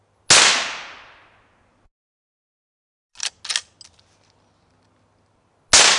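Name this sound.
rifle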